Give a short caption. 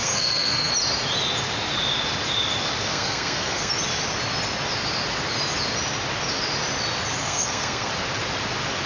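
Steady rush of a waterfall of many thin streams of spring water seeping over a rock face. Over it a small bird sings fast, high twittering phrases in two long spells.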